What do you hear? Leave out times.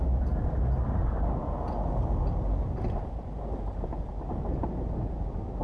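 A vehicle engine running under heavy wind buffeting the microphone, a dense steady rumble with a few faint clicks.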